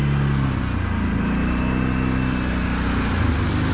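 Kawasaki KVF 750 Brute Force ATV's V-twin engine running at low speed through mud, its pitch dipping and rising a few times as the throttle changes.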